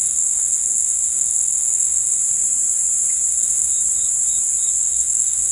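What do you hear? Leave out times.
Steady high-pitched insect chorus.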